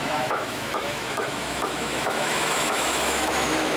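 Heavy cleaver chopping through barracuda on a wooden chopping block: about five sharp chops, mostly in the first half, over a steady background noise that fills the rest.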